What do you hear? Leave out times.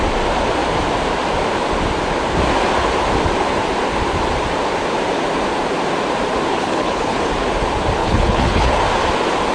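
A river's flowing water, a steady rushing.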